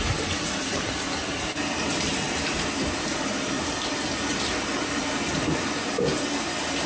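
Water spraying steadily from a handheld shower head as it rinses a wet dog's coat in a bathtub. One brief, louder sound comes about six seconds in.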